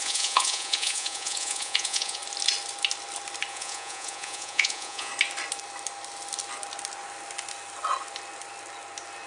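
Hot vegetable oil in a small wok sizzling and crackling with scattered sharp pops from deep-frying a crispy fried egg. The crackle grows sparser and quieter toward the end, over a faint steady tone.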